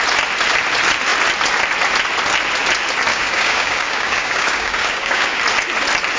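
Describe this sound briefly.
A large theatre audience applauding, a dense, continuous clapping that holds steady throughout.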